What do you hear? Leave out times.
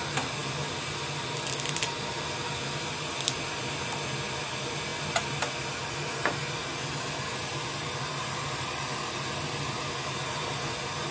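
Steady background hiss, with a few faint light taps and paper rustles from small cut-out newspaper strips being shifted by hand on a plastic-sleeved sheet.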